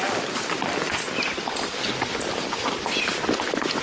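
Horse's hooves striking a stony dirt trail under a rider: irregular clip-clop, several strikes a second, with a run of louder strikes near the end.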